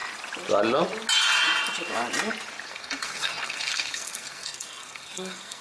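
Halva-filled siamisi pastries deep-frying in a pan of hot oil, the oil sizzling steadily, with a brief loud hiss about one and a half seconds in as a pastry is moved with a slotted metal spoon and a few light ticks of the spoon.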